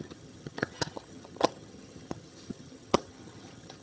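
Plastic moulding-dough tubs being handled, giving about half a dozen light, sharp clicks and taps spread irregularly over a few seconds.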